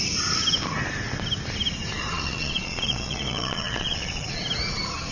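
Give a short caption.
Birds calling in open farmland: many short chirps and trills repeating throughout.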